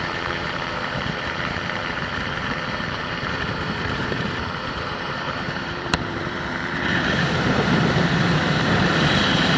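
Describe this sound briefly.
Microlight aircraft engine and propeller running steadily in flight.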